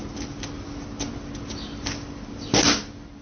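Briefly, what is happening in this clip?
Handling noise on a phone microphone: scattered light clicks and rustles.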